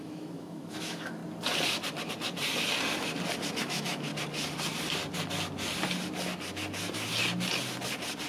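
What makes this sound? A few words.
tissue rubbing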